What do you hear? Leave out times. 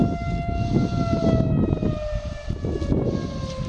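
Siren wailing.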